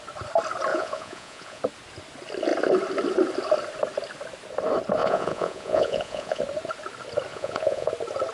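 Underwater gurgling and water movement heard through a submerged camera, with scattered sharp clicks and knocks.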